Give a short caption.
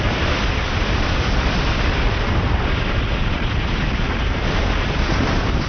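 Wind buffeting the microphone over the road noise of a car driving steadily along a gravel road: an even low rumble and hiss with no breaks.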